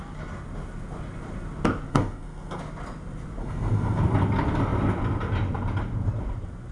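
Commercial restaurant kitchen line in service. A steady hum runs under two sharp knocks of cookware about one and a half seconds in, then a louder, busier stretch of kitchen clatter in the middle.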